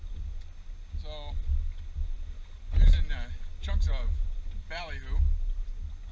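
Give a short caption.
Wind buffeting the boat-mounted camera's microphone: a low rumble that rises and falls in gusts.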